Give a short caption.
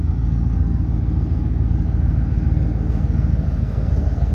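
Chevrolet Tahoe V8 running through a custom muffler-delete exhaust: a deep steady idle.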